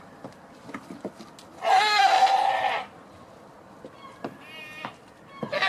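Goats bleating: one loud bleat lasting about a second, starting about one and a half seconds in, a fainter call a little later, and another loud bleat near the end. Small clicks and knocks sound faintly between the calls.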